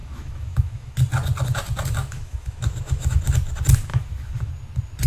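Citadel scraping tool scraping excess plastic off the ejection pin marks on plastic model tank track links, in a rapid run of short scratching strokes that starts about half a second in.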